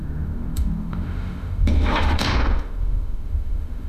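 Small scissors snipping fiber ends at a fly-tying vise, two faint clicks about a second in, over low handling rumble. A brief rustling hiss in the middle is the loudest sound.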